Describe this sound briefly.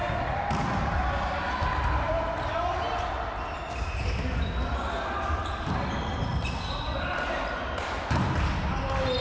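Indoor volleyball rally: players shouting and calling to each other, with repeated hits and bounces of the ball, echoing in a large sports hall.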